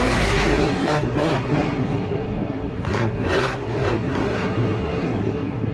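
Monster truck engines revving, the pitch rising and falling, over a steady loud rumble. A few short, sharp rev blasts stand out in the middle.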